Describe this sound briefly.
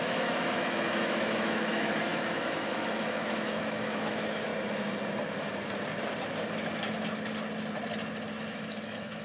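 John Deere 9470R tractor's 13.5-liter six-cylinder diesel engine running steadily under load while pulling a vertical tillage implement through the field.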